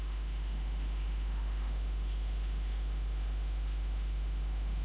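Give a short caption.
Steady low electrical hum with a buzz of evenly spaced overtones, as from mains hum in a microphone and sound-system chain.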